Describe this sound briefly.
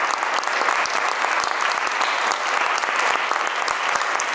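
Audience applauding: dense, steady clapping with a few faint voices among it.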